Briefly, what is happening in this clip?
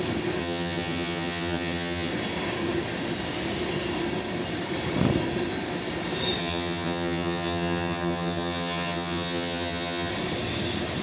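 Freight cars rolling past on the rails, their wheels squealing in high tones that come and go over a steady rumble.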